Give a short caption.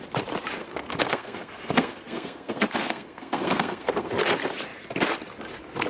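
Footsteps of a person walking over rough swamp ground.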